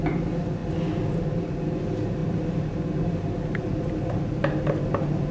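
Boiled egg pushed through a wire-grid egg dicer over a plastic bowl: soft squishing with a few light clicks and taps, three close together near the end, over a steady low hum.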